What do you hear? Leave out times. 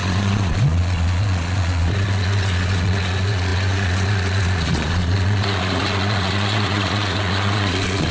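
Electric belt conveyor carrying wood-ear mushroom grow bags, its motor running with a steady low hum. A few knocks come through as the bags are handled.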